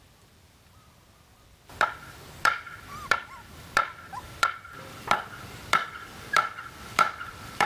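Wooden stake being driven into the ground with a wooden club: eleven sharp, evenly spaced knocks, about three every two seconds, starting about one and a half seconds in after near silence. A faint steady high tone runs underneath the knocks.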